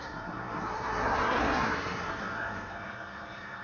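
A car driving past, its noise swelling to a peak about one and a half seconds in and then fading away.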